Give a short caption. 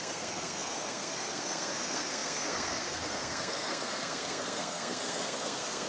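Shallow river water rushing over stones and riffles, a steady, even rush.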